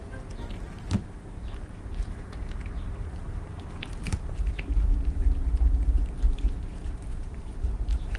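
A calico cat chewing and tearing blades of cat grass: irregular crisp crunching clicks, growing louder and heavier from about halfway through.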